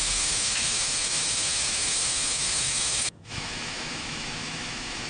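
Ash gourd strips and potato pieces sizzling in mustard oil in a frying pan over medium heat: a steady hiss. A little past halfway it cuts out for an instant and comes back quieter.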